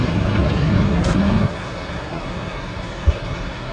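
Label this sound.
vehicle engine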